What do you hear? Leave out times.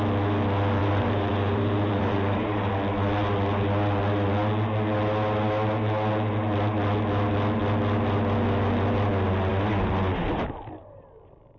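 A tricopter's three motors and propellers, heard from the camera mounted on the craft.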